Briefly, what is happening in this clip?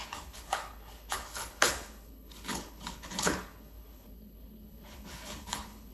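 A chef's knife working through the hard rind of a raw spaghetti squash on a plastic cutting board: a run of irregular crunches and knocks.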